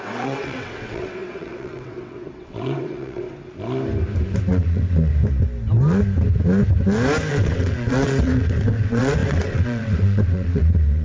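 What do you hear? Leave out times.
BMW Z4 sDrive35i's twin-turbo straight-six revved repeatedly while stationary.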